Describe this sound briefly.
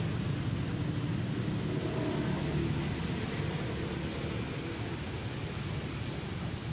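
Steady beach ambience: a constant low rumble of wind and surf noise.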